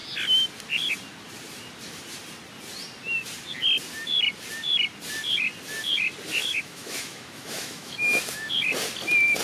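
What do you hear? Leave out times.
Birds chirping and whistling, many short repeated calls.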